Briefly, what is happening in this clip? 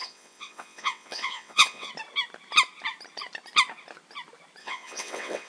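Eurasian coots giving fight calls: a dense, overlapping run of short, sharp, high calls and clicks.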